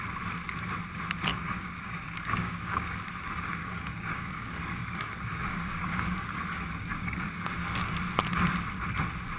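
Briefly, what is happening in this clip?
Steady rushing of water and wind around an ocean ski being paddled through heavy swell in pouring rain, with many small ticks scattered through it.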